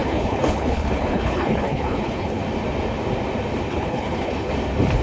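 Train running along the track, heard from an open carriage doorway: a steady rumble of wheels on rail, with a few sharp clicks.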